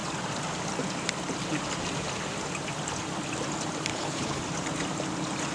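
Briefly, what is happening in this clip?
A motorboat's engine running steadily with a constant low hum, over the rush of water and wind as the boat moves along.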